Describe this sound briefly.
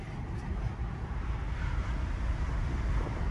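Cabin noise of a 2024 Tesla Model 3, an electric car, accelerating at full throttle uphill from a standstill. It is a low road and tyre rumble that grows steadily louder as the speed rises.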